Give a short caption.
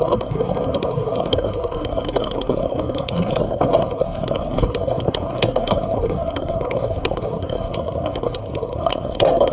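Bicycle ride noise picked up by a bike-mounted camera.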